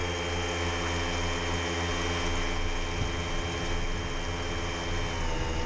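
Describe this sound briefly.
Electric drive motor of a model RAF 206 seaplane tender whining at speed, heard from on board over the rush of water and wind.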